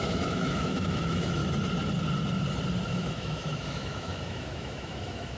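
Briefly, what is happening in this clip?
Tokyo Metro 10000 series electric train running past on the rails: a low wheel rumble with a thin steady whine above it, dying away as the last car goes by.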